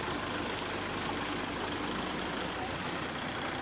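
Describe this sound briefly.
Kubota tractor's diesel engine running under load as it pulls steel cage wheels and a levelling board through a flooded rice paddy.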